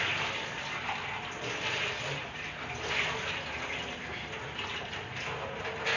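Tap water running through a short hose into a sink, with a steady splash that swells several times as things are rinsed under it.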